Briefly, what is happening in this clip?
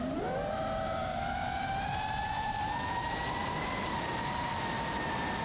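FPV quadcopter's motors and propellers whining over a steady rushing noise.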